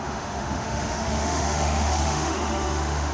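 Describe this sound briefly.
Road traffic on a busy multi-lane street, with cars and trucks passing.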